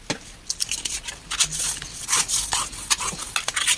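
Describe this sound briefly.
Kraft card pieces being handled, slid and pressed flat on a cutting mat while glue is applied: light paper rustling with scattered small taps and clicks.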